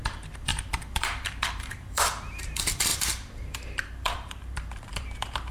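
Keys of a COOKI K40 keyboard pressed by hand at an irregular pace, giving light clicks and clacks, with one louder clack a little past one and a half seconds in.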